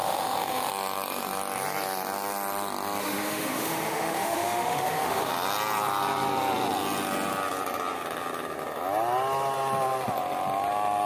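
Several radio-controlled racing boats running flat out on the water, their motors' overlapping high-pitched whine rising and falling as the boats throttle through the turns.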